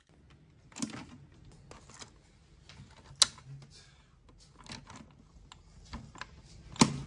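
Light clicks and plastic handling noises from a capsule coffee machine as its chrome lever is lifted to open the capsule slot, then one sharp click near the end as the lever is pressed shut.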